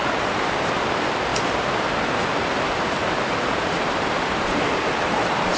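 Steady, even hiss of recording noise from a low-quality microphone, with a couple of faint clicks: one about a second in, one near the end.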